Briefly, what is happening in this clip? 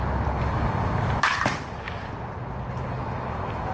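A baseball bat striking pitched balls.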